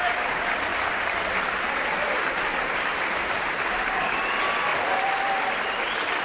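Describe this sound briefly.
Concert hall audience applauding steadily, with scattered shouts and cheers through the clapping.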